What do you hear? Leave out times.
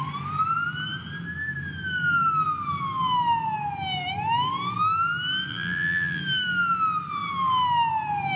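Police car siren wailing.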